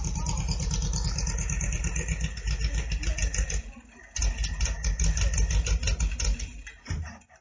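Air-cooled flat-four engine of a VW Beetle running with a fast, even beat. The sound drops away briefly about three and a half seconds in, comes back, then fades near the end.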